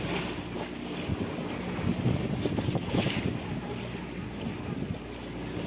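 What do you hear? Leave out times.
A small motorboat under way: the engine runs steadily under the rush and splash of water along the hull, with wind on the microphone.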